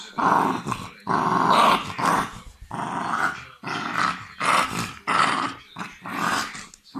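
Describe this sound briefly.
West Highland White Terrier growling in short bursts one after another, with a rubber toy clamped in its mouth, guarding the toy from a reaching hand.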